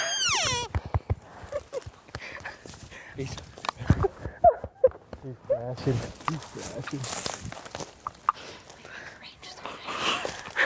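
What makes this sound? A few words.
bow and voices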